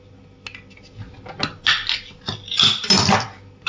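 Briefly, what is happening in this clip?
Irregular sharp clicks and taps of small metal watchmaker's tools and parts handled on a watch.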